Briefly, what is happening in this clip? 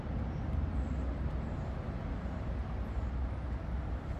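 City street traffic: a steady low rumble of passing vehicles.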